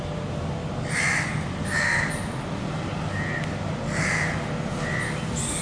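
Indian grey hornbills calling: a series of about six short, harsh squawks spaced roughly a second apart, over a steady low background rumble.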